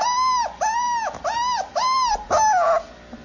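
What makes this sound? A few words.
puppy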